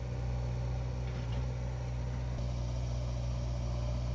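Diesel engine of a backhoe loader or farm tractor running steadily, with an even low-pitched drone and no revving.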